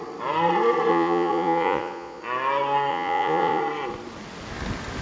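Red deer stag roaring (bellowing) in the autumn rut: two long, wavering roars, each about a second and a half, just after the tail of a previous one. They give way to a rain-like hiss near the end.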